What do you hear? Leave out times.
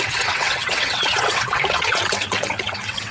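Water pouring in a steady stream from a bottle into a basin of dissolved brown sugar, splashing and frothing into foam on the surface.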